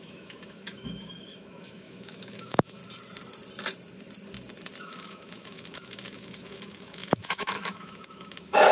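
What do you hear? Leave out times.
Black mustard and cumin seeds sizzling and popping in hot oil in a steel pan as a tadka is tempered.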